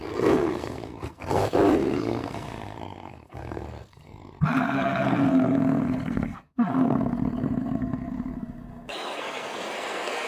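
Bison bellowing: two long, deep roars, the second cut off suddenly and followed by a steady hiss.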